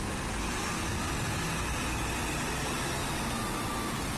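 Steady running of vehicle engines, a truck's and cars', on a ferry's car deck as cars move past.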